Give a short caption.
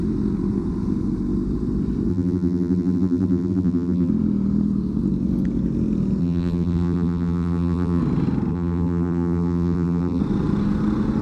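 Motorcycle engines running along a road, their pitch rising and falling as the bikes accelerate and ease off.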